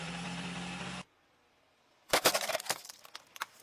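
A car engine runs steadily for about a second and then cuts off abruptly. After a short pause comes a quick run of loud sharp cracks and snaps as a car tyre rolls over disposable plastic lighters and crushes them.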